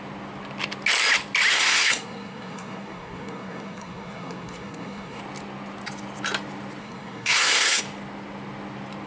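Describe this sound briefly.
Makita cordless driver run in three short bursts, spinning out bolts on a scooter engine's cooling-fan side.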